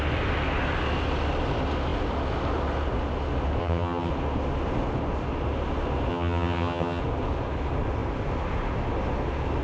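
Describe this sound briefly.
Steady rumble of a moving vehicle, with wind noise on the microphone and no break or change in level.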